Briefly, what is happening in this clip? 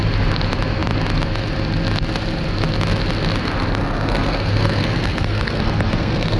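Snowmobile engine running and revving.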